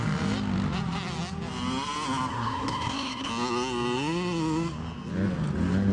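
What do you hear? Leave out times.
Motocross motorcycle engines revving on a dirt track, their pitch rising and falling with the throttle.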